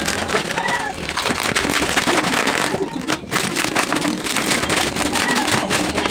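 Packaging of a boxed toy rifle being handled and opened: a dense, irregular run of plastic crinkling and rustling with sharp clicks, starting about one and a half seconds in.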